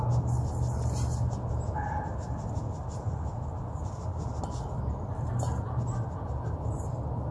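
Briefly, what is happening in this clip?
Cornmeal pouring from a canister into a measuring cup, a faint dry hiss, with a few short bird chirps and a steady low hum behind it.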